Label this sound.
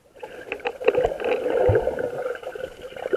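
underwater water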